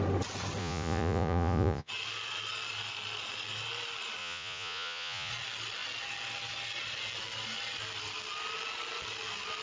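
Angle grinder grinding down a weld seam on steel plate, a steady hissing whine that starts abruptly about two seconds in. Before it there is a steady low buzz with hiss.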